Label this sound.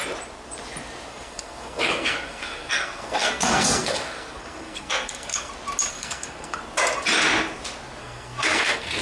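weight stack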